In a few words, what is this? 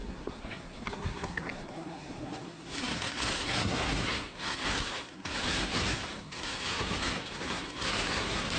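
plastic bag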